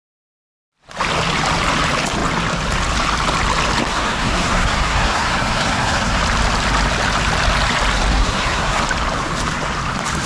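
Silence for about a second, then a small forest stream running steadily over a low rumble, with a few faint clicks near the end.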